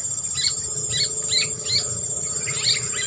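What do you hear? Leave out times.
A steady, high-pitched drone of insects such as crickets.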